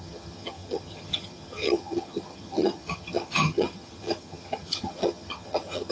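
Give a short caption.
Close-miked chewing of food: irregular soft mouth clicks and wet smacks.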